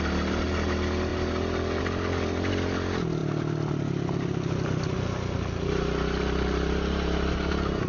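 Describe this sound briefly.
Dirt bike engine running under throttle while being ridden, its note stepping up and down several times.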